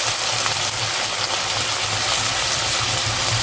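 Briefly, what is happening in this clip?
Potato chunks sizzling steadily as they fry in hot oil in an iron wok.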